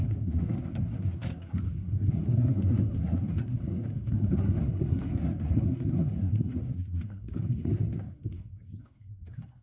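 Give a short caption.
Car engine and tyres rumbling over a rough dirt track, heard from inside the cabin, with occasional knocks from the bumps.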